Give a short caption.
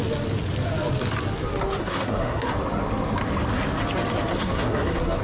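Food sizzling on a hot flat-top griddle and eggs frying in oil in a pan.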